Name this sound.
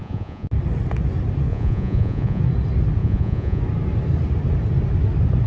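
road traffic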